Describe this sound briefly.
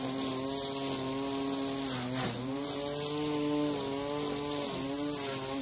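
Lawn mower engine running steadily under load.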